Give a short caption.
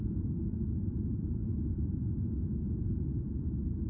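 Steady, deep cabin noise inside a Boeing 737-800 in flight: its CFM56 turbofan engines and the air rushing past the fuselage, heard from a window seat.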